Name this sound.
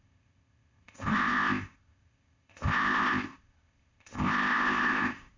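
food processor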